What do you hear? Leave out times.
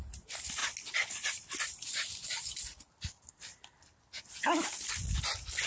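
Small scruffy-coated dog whining and giving short excited yips.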